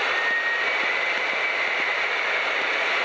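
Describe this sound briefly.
Piper PA-12 Super Cruiser's engine and propeller running steadily, heard from inside the cockpit as an even drone mixed with airflow noise, with a faint high whine over it.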